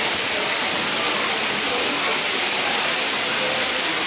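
Steady, even rush of water, with no separate splashes standing out. Faint distant human voices underneath.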